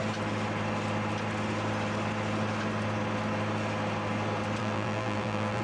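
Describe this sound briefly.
John Deere 8100 tractor's six-cylinder diesel running steadily while pulling a John Deere 946 discbine mowing hay, a constant engine hum.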